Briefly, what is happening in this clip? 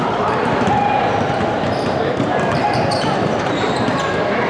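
Basketball gym ambience: many players and spectators talking and calling out at once, with a basketball bouncing on the hardwood floor now and then, all echoing in a large hall.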